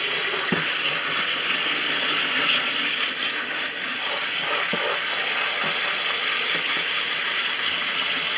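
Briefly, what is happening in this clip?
Kitchen sink sprayer running a steady stream of water onto soaked navy beans in a plastic colander as hands stir them through the spray, with a few light clicks.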